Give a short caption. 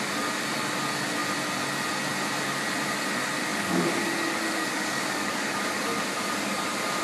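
MAHO MH 700 C CNC milling machine running under power, a steady hum with a high whine, its table slowly traversing.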